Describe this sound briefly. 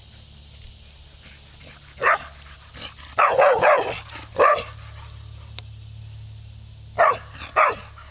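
Entlebucher Sennenhund barking.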